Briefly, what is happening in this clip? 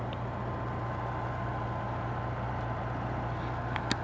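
A vehicle engine idling with a steady low hum.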